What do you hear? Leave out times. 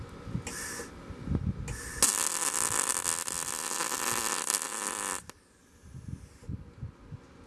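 Wire-feed welding arc crackling and hissing as the expanded steel mesh is welded to the grate frame.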